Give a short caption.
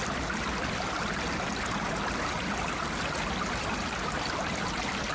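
Steady rush and trickle of river water washing against the rocks of the bank.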